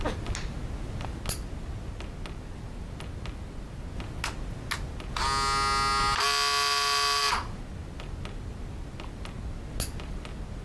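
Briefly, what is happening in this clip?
Scattered sharp clicks and snips of steel nail clippers cutting fingernails, mixed with the plinks of water dripping into a sink.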